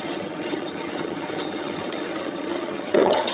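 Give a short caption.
Steel spanner clinking against the bolt and metal parts of a small lawn mower engine as the bolt is worked loose.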